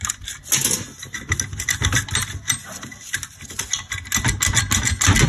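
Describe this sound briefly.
Metal hand tools working on fasteners and parts of a Yamaha YZ250F engine.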